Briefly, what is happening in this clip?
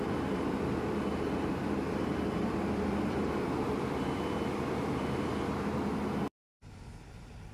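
Volvo excavator's diesel engine and hydraulics running steadily at constant speed, heard from inside the operator's cab.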